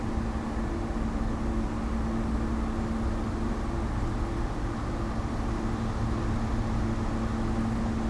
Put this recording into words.
space inside abandoned hangar. constant drone is from the near factory